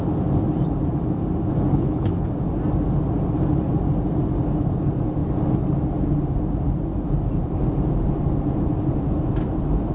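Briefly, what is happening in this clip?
Steady low cabin drone of a Boeing 737-900 in descent, from its CFM56-7B turbofan engines and the air rushing past, heard inside the cabin from a window seat beside the wing. It holds even throughout, with no change in pitch or level.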